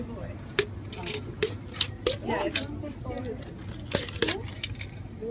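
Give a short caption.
Irregular sharp plastic clicks and knocks from a prototype locking mechanism as a white plastic cap is twisted and pushed on and off a black ribbed tube.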